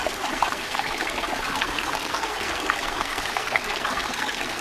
SBG, Les Llobateres - Riera
Riera de Les Llobateres, a su paso por una de las áreas más vírgenes del entorno natural de Sant Bartomeu.
Spain, 6 August 2011, 14:00